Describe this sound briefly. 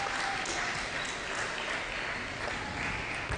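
Scattered applause in a large hall after a table tennis point, with a few sharp clicks of a table tennis ball.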